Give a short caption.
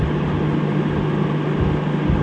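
Steady hum and hiss of a running aquarium air pump, with air bubbling from its airline into the tank water and irregular soft low thumps.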